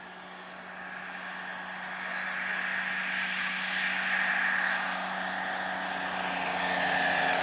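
Dornier Do 27 high-wing plane's engine and propeller at takeoff power, growing louder as it runs along the grass and lifts off toward the microphone, then falling in pitch as it passes near the end.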